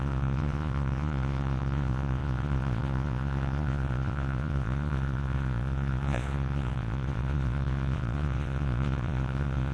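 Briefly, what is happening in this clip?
Steady drone of a Kubota RT-120 Plus single-cylinder diesel two-wheel tractor pulling a loaded trailer along a rough dirt track, heard from close behind.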